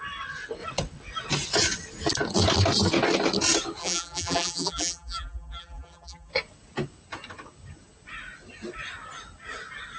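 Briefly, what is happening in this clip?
A flock of crows calling, mostly faint and scattered.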